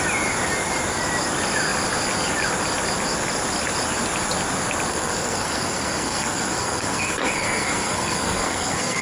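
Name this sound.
insects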